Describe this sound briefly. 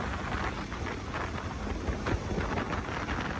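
Wind buffeting the microphone on a moving motorcycle, with steady engine and road rumble underneath.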